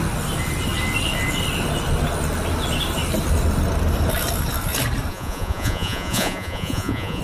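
Riding noise from a bicycle-mounted camera: a steady low rumble of wind and tyres on the cycle track, with faint bird chirps in the first half and a few sharp clicks around the middle.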